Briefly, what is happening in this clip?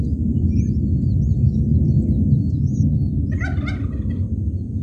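Bulbul nestlings begging with many short high chirps.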